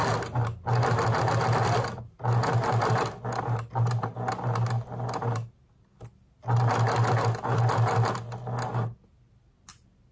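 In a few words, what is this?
sewing machine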